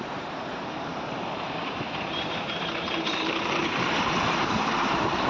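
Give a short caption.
Heavy road traffic of lorries, a bus and cars, with engine and tyre noise and vehicle horns tooting.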